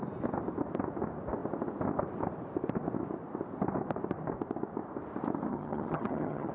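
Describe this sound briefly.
Large fireworks display heard from about 2 km away: shell bursts come so thick that they merge into a continuous rolling rumble and crackle. The sound is dulled by the distance, with little in the high range.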